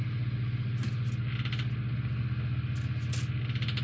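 Steady low mechanical hum, with a few light clicks and rattles of a plastic model-kit parts sprue being handled about half a second in and again around two and a half to three and a half seconds in.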